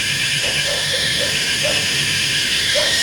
水上巷, 埔里鎮桃米里 Taiwan - Cicadas sound
Cicadas sound, Traffic Sound
Zoom H2n MS+XY